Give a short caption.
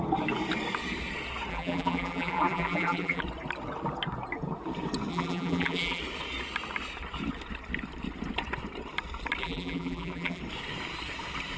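Scuba diver breathing through a regulator underwater.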